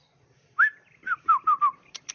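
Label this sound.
leafbird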